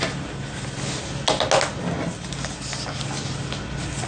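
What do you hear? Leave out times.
Hard plastic snap-on shell case being fitted onto a MacBook Air: plastic scraping and rubbing against the laptop body, with scattered sharp clicks and knocks as the case is pressed into place.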